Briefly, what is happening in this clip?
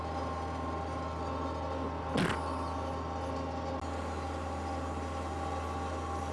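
Compact diesel tractor engine running steadily, powering its backhoe.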